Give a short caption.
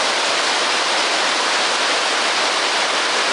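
Rushing water, a loud, steady, even hiss.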